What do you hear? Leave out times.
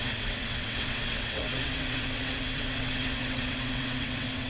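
Sportbike engine running at steady cruising revs while riding, under heavy wind rush on the microphone.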